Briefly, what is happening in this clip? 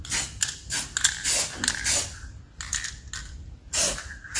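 Sandpaper rubbed by hand over a scooter's metal wheel rim.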